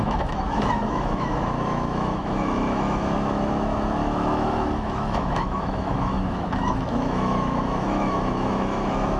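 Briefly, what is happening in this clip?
Off-road rally car's engine running hard, heard from inside the cockpit, its note rising and falling as the driver accelerates and lifts on a dirt track. Under it run a steady rumble of tyre and chassis noise and a few scattered clicks and knocks.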